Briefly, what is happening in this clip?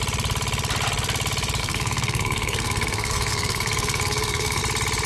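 Small motor running steadily, driving a toy-scale roller press by belt as a green stalk is crushed through the rollers.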